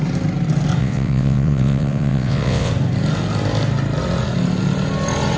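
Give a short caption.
Tuned 116cc underbone racing motorcycle revving hard as it passes again and again through a corner, the engine note swelling and rising on each pass and fading in between.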